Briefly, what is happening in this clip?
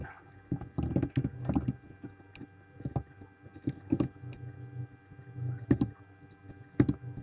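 Computer keyboard typing: quick, irregular runs of keystrokes with short pauses, over a steady low hum.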